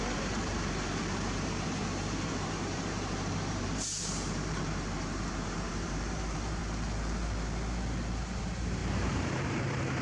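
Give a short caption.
Heavy diesel truck engine running on the road with traffic around it, from an Isuzu Giga self loader truck carrying a dump truck.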